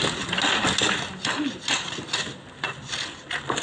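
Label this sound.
bamboo splitting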